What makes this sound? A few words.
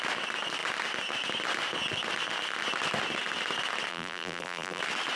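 fireworks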